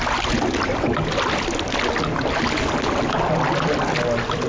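Small rowboat being rowed across calm water: oars dipping and pulling with irregular small splashes and knocks over a steady wash of water.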